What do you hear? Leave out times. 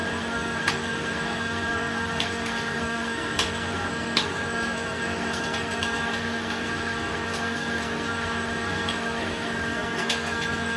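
Scattered, irregular clicks of a computer keyboard as values are typed in, over a steady electrical hum.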